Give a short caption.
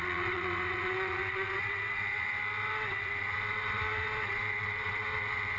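BMW S1000RR superbike's inline-four engine at racing revs, heard from on board with wind rush.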